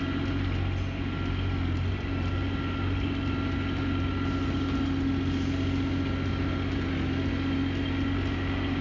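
Mahindra eMax 20S sub-compact tractor's diesel engine running steadily.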